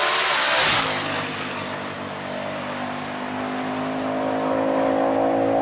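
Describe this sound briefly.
Twin-turbocharged Holden Commodore drag car at full throttle down the strip, its engine note climbing steadily.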